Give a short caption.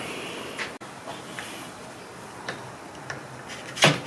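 Handling knocks and clicks as a steel grinder stand on a wooden table is fitted with a bar clamp.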